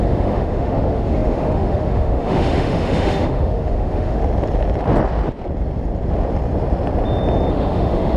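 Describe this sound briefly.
Wind buffeting a camera microphone during a parachute descent under canopy: a steady, loud rushing noise with no let-up.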